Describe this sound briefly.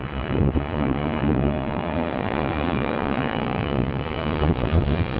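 Boeing 777 twin jet engines on final approach, passing low overhead with gear down.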